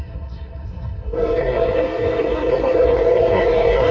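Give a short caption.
Amtrak passenger train arriving at a station.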